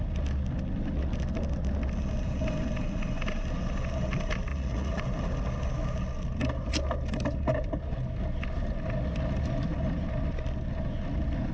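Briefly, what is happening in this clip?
Mountain bike being ridden fast, heard through a GoPro's microphone: a loud, steady rumble of wind and rolling noise, with scattered clicks and rattles from the bike.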